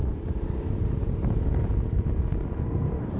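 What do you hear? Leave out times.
Onboard sound of a racing kart's Briggs & Stratton LO206 four-stroke engine at race pace, its pitch climbing slowly as it accelerates and dropping back as the driver lifts for corners, several times over. Heavy wind and rumble noise on the onboard microphone runs underneath.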